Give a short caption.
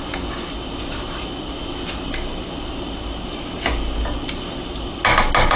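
A spoon stirring in a small stainless saucepan, with faint scattered clicks.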